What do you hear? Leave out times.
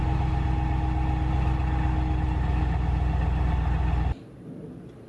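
Ram 1500's 5.7-litre HEMI V8 started and idling with its stock exhaust. After an abrupt cut it is cranked and started again with the muffler cut out, blips briefly, and settles into an idle with a heavier low drone.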